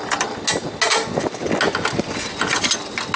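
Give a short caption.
Hand tools working the bolts on a mower deck: quick runs of clicking, with scattered metal clinks and knocks, as the discharge chute deflector is unbolted.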